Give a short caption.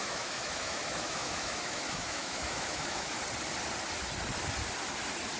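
A 75 m waterfall, Kiyomizu Falls, pouring into its plunge pool.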